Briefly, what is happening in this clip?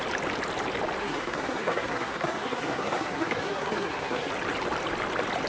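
Water in a rocky stream pouring over a small drop between boulders and churning into a pool below: a steady, unbroken splashing rush.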